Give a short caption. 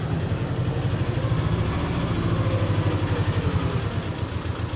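Small wheel loader's engine running close by, with an even, steady beat.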